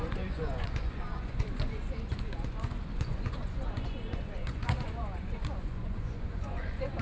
Dayong Rd., Yancheng Dist. - At the roadside
At the roadside, Play basketball, The pedestrian, Traffic Sound